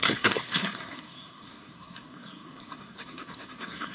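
A quick flurry of sharp spraying, splashing sounds in the first second as a Doberman is doused with water to cool him off, then the dog panting quietly while a small bird chirps over and over.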